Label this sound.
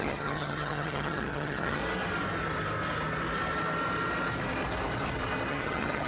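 truck engine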